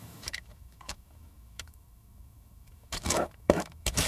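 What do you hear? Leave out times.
A glazed roast chicken leg being torn apart by gloved hands close to the microphone: wet, crackling tearing of skin and meat with many sharp snaps.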